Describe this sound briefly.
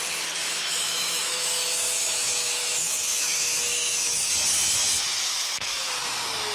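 Electric angle grinder running steadily with its disc pressed against steel, grinding the aluminized coating off an exhaust-pipe stake pocket so it will weld cleanly.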